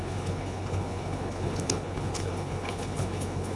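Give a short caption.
Electrical tape and thin wires being handled while the tape is wound around a wire splice: a few faint small clicks and rustles.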